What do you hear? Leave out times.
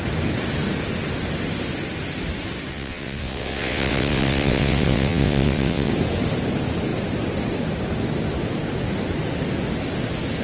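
Ocean surf washing onto a sandy beach, a steady rushing noise with wind rumbling on the microphone.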